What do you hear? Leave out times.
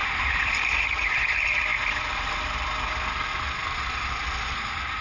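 Racing kart engine running at speed, with wind rumbling on the microphone.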